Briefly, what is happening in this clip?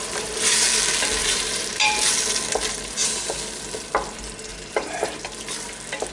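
Vegetables for a sofrito (onion, tomato, peppers) frying gently in oil in a stainless-steel pot, with a steady sizzle.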